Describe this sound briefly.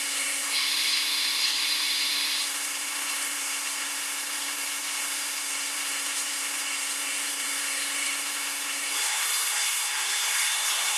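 Truck-mounted crane's engine and hydraulic pump whining steadily while lifting roof trusses.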